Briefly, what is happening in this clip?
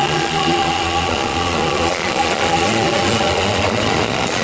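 Kintetsu 1253 series electric train pulling away from the platform: its VVVF inverter traction motors whine, one tone rising in pitch as it gathers speed, over a heavy rumble of the wheels.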